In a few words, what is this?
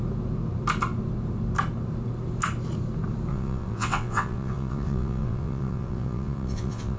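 computer keyboard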